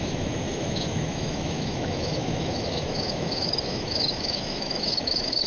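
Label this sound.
insects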